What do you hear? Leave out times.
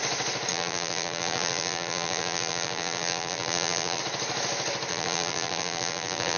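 Horizontal band saw ripping a log lengthwise into planks: the saw and its drive run loud and steady, with a fast, even rattle.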